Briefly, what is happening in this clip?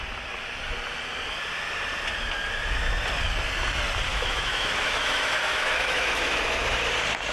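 Jeep Wrangler JL driving slowly on a rocky dirt trail.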